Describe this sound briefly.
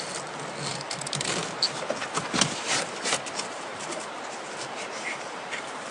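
Hands threading and working a bungee cord through the plastic seat and backband fittings of a whitewater kayak.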